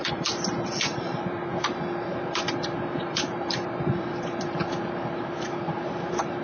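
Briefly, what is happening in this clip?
Scattered sharp plastic clicks and taps, about eight, irregularly spaced, from hands working on an opened-up laptop's case and keyboard deck, over a faint steady hum.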